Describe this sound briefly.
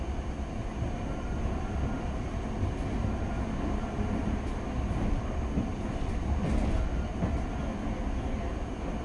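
London Underground Piccadilly line 1973 Tube Stock train running, heard from inside the carriage: a steady rumble of wheels on track and running gear.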